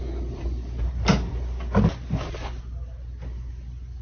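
A few sharp knocks, a little over a second in and again about two seconds in, over a steady low hum.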